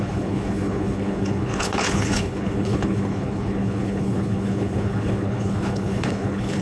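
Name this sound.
hand tools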